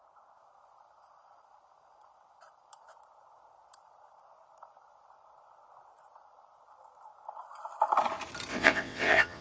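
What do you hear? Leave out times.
Camp gear being handled.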